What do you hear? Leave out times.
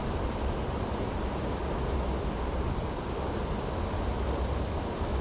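River water pouring over a low concrete weir: a steady rushing, with wind gusting on the microphone as an uneven low rumble.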